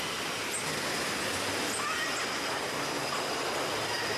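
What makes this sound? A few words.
street traffic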